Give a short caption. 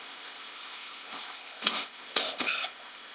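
Shrimp sizzling in a cast iron skillet.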